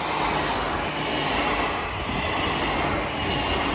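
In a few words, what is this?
train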